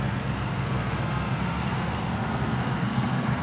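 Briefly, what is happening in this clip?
Several farm tractors' diesel engines running hard together under heavy load as they pull an overloaded sugarcane trolley; a loud, steady engine noise with no let-up.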